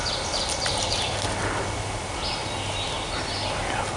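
Wild songbirds singing in spring woods: several short phrases of quick repeated high notes, a few in the first second and more around the middle, over a faint steady low hum.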